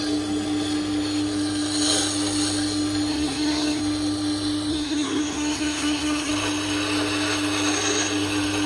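Tormek T-8 wet sharpening machine running with a steady hum while a carving axe's edge is ground on its wet stone, giving a hiss of steel on stone that swells a little at times.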